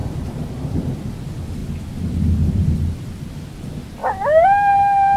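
Thunder rumbling, then, about four seconds in, a long howl that sweeps up and holds one steady pitch.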